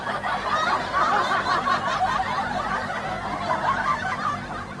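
Background laughter and chatter from several people, with soft snickering, slowly fading toward the end.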